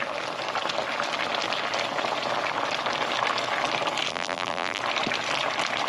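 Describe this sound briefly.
Rabbit stew boiling in an uncovered stainless steel pot on an electric stove: a steady, dense bubbling with fine crackles.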